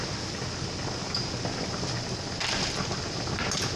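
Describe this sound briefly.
Bagels boiling in a stainless steel pot of water at a rolling boil, a steady bubbling hiss.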